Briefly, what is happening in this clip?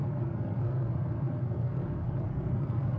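Steady, loud, low drone with a humming tone in it, unchanging throughout.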